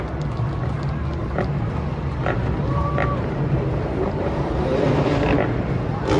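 Vehicle engines rumbling steadily in a large arena, with crowd chatter and a few sharp knocks, the loudest near the end.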